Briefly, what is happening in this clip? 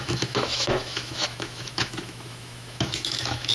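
Small clicks and taps from hands and a small tool working on an RC scale truck's front steering knuckle and wheel hub.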